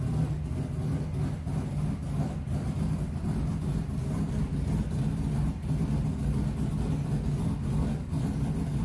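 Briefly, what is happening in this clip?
Carbureted V8 of a modified race car idling loud and steady, with a deep low rumble, just after a cold start out of storage.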